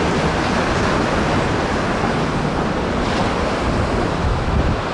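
Gusty wind buffeting the microphone over a steady rush of surf on a pebble beach.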